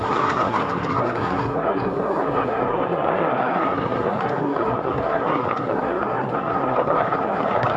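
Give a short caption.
Wind rushing over the microphone of a moving motorcycle, with its engine running steadily underneath and a thin steady whine over it.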